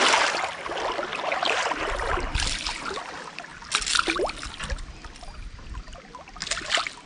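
Shallow creek water splashing and sloshing as someone wades through it, in a few separate short splashes.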